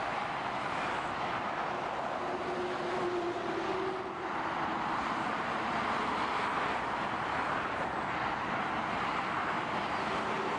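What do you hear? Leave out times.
Steady road traffic: cars and heavy lorries passing, with no single vehicle standing out.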